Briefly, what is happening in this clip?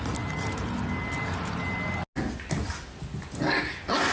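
French bulldog puppy barking and yipping at its own reflection in a mirror.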